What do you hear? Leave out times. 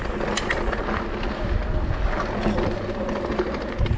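Mountain bike rolling fast down a dirt trail: a steady rumble of tyres on dirt.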